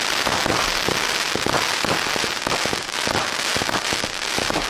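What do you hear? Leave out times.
A Winda 'Front Row Seats' 500-gram consumer fireworks cake firing its 60+60 shots: a dense, rapid stream of launches and bursting pops.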